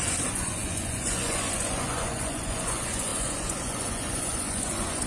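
Dura-X hand-pumped pressure sprayer's nozzle hissing steadily as a pressurised jet of water sprays onto a motor scooter's plastic engine cover and spatters on the panels.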